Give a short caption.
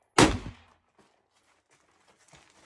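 Ten rifle shots from a 5.56 rifle.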